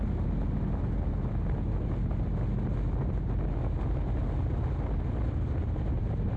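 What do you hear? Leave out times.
Motorcycle engine running steadily at cruising speed on the road, with wind noise on the microphone.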